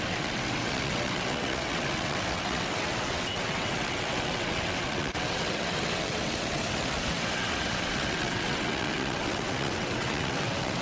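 Steady rushing of muddy floodwater pouring across a road, mixed with traffic driving through it.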